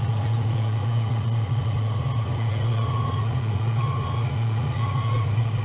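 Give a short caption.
Radio-controlled model truck sound module playing a steady low engine hum.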